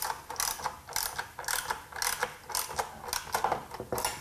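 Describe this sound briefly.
Small hand ratchet clicking in quick, irregular runs as the anti-slosh tray and baffle bolts on an oil sump extension are run down hand tight.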